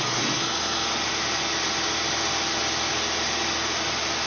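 Tormach PCNC 1100 CNC mill cutting a disc of UHMW polyethylene plastic while a vacuum hose held at the cutter sucks up the chips: a steady mix of cutting noise and vacuum rush. A low hum comes in under a second in.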